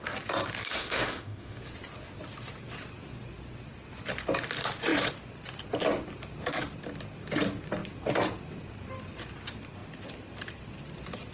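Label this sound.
slime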